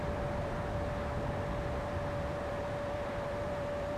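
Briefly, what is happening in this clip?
Electric ducted fan of a Freewing F-35 RC jet running at steady throttle in flight, a single steady whine over rushing air noise, heard from an onboard camera.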